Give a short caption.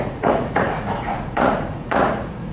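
Chalk on a blackboard: about eight short, sharp chalk strokes in quick succession, each starting suddenly and fading quickly.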